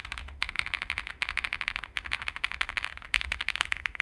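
Fast typing on an Owlab Spring custom mechanical keyboard with lubed and filmed Owlab Tungsten switches on an FR4 plate, under CannonCaps Hydrangea keycaps. The keystrokes come in quick clicking runs with a few short breaks.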